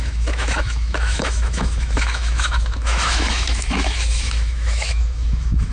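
Cardboard gimbal box being handled and opened: scattered light knocks and scrapes, with a rustling slide of cardboard about two and a half seconds in, over a steady low rumble.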